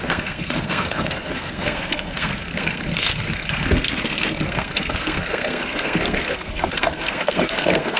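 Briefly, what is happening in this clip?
Mountain bike ridden over a rough trail: steady tyre noise on dirt with frequent rattles and clicks.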